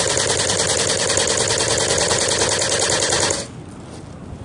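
Cyma CM028U electric airsoft rifle, an AKS-74U replica, firing one full-auto burst of about four seconds at roughly twelve shots a second, then stopping abruptly.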